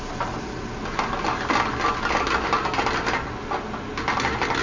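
Metal skillet rattling and scraping on a gas range's cast-iron burner grate as it is shaken by the handle: a run of quick clicks and clatter over a low steady hum.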